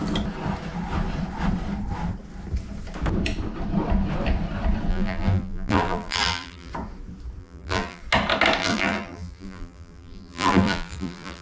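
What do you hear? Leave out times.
Bolting metal corner brackets onto a wooden float frame.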